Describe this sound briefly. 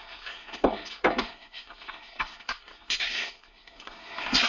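A man's short comic grunts and squeals mixed with irregular rustling and clattering as a turkey is stuffed by hand.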